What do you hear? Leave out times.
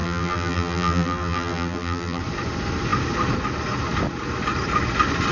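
Diesel-electric locomotives idling at a standstill, a steady engine rumble; one is the GE-built CC 203 at the head of a ballast train, waiting to depart.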